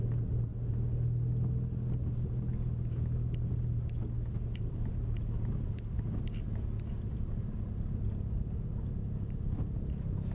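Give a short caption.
Car engine running while driving, heard from inside the cabin as a steady drone.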